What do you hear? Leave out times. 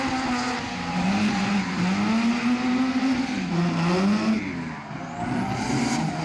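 Race car engine driven hard, its revs climbing and dropping over and over with gear changes and throttle lifts.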